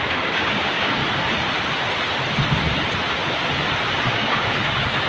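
Steady rain falling on garden foliage, an even, continuous hiss.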